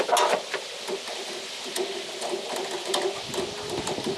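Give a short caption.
Rubber fuel hose being handled and fitted at a fuel filter and pump fitting.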